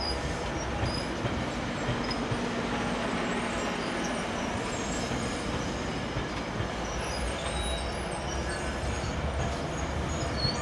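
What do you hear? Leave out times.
GO Transit bilevel passenger train rolling slowly into the station, cab car first, its wheels running over the rails with a steady low rumble.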